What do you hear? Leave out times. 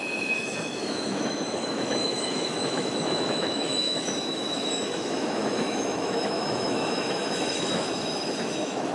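Multilevel autorack cars of a freight train rolling past: a steady rumble of steel wheels on rail.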